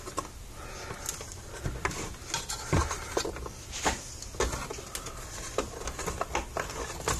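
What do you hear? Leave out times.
Irregular clicks and light knocks of hands fitting wires, a large capacitor and a circuit board into a fence energizer's plastic case.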